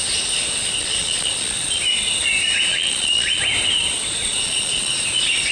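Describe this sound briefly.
Rainforest ambience: a steady high drone of insects with scattered bird chirps and calls throughout.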